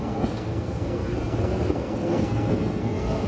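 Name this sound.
electric train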